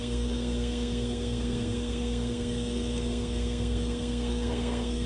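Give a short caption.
TIG welding arc on stainless steel tubing: a steady electrical hum and hiss from the torch and welder.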